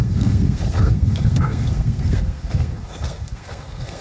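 Tethered goats giving a few short calls over a steady low rumble.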